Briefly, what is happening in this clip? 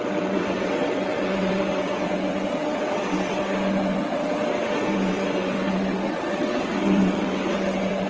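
Royal upright vacuum cleaner running while it is pushed back and forth over carpet.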